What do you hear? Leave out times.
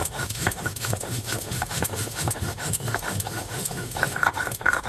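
Stone roller rocked back and forth on a ridged stone grinding slab (shil-nora), grinding a spice paste. It makes a rapid, gritty scraping and clacking.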